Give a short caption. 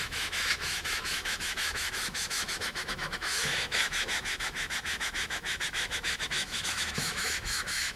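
Fine-grit sandpaper on a hand sanding pad rubbing in rapid back-and-forth strokes over dried carpenter's wood filler on a fiberglass rocket's fin fillet, feathering the filler down toward the epoxy beneath.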